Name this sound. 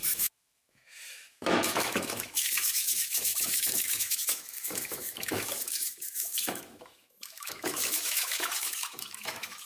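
paint scraper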